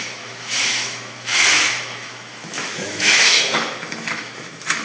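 Soft breathing close to the microphone, several breaths about a second apart, over a low steady hum that stops partway through. A quick run of small clicks comes near the end.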